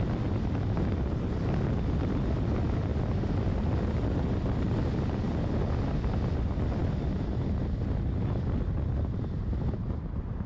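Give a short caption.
Steady rumble of wind on the microphone and road noise from a moving car.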